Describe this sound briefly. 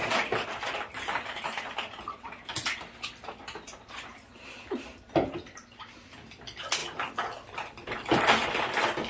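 Bathtub water splashing and sloshing as a mink swims, in several surges, with hollow plastic eggs clicking and knocking against each other and the tub.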